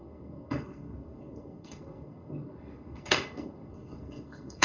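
A metal spoon tapping and scraping on a dinner plate while eating: a few short, sharp clicks spread over the seconds, the loudest near the end.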